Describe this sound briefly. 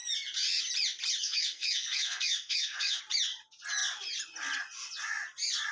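A pair of Alexandrine parakeets squawking and chattering in rapid, near-continuous runs of short, high calls, with brief pauses.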